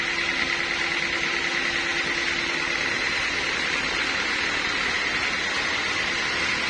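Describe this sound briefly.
Band sawmill running steadily: a constant machine drone with a high whine over a lower hum.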